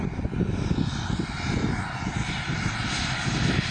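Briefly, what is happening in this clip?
Small model jet turbine on a large radio-controlled scale glider, running with a steady rushing whine as the model flies.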